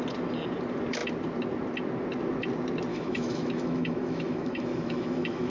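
Inside a moving car: steady engine and tyre hum from driving on a paved road, with light ticks about three times a second and one sharper click about a second in.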